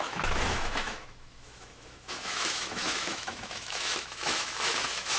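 Packing paper crumpling and rustling as hands rummage in a large cardboard box, with a loud crunch and low thump about half a second in, then quieter rustles and scrapes.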